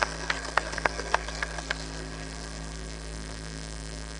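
Steady electrical mains hum from a public-address microphone system, with a run of scattered sharp clicks over the first two seconds that then stop.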